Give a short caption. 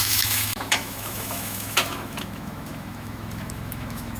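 A few sharp clicks.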